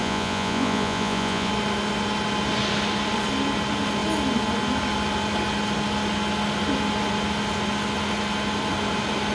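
BGA rework station running as it heats a circuit board, its fans and hot-air blower giving a steady whir with a constant low hum.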